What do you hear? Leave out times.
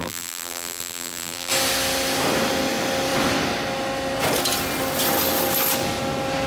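Sawmill lumber-handling machinery running.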